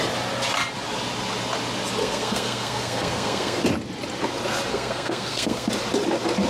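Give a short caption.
Metal hand tools clinking and knocking, a ratchet and sockets being gathered.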